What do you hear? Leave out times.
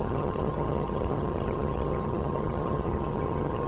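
A steady mechanical hum over an even rushing noise, holding several constant tones without change.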